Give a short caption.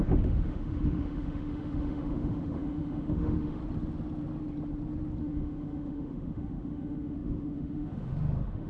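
A small motor hums steadily with one even tone.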